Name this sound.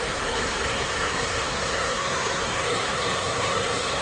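heat blower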